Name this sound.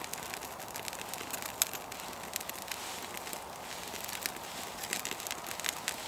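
campfire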